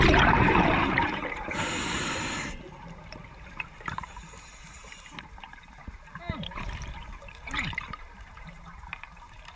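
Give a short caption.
Scuba diver breathing through a regulator underwater.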